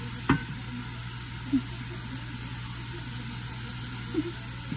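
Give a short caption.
Crumbled sausage frying and sizzling in a pan.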